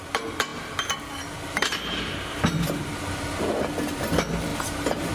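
Light metallic taps and clinks of a chipping hammer on the flux-core welds' slag, about three a second, then rough scraping over the steel weld from about three and a half seconds in.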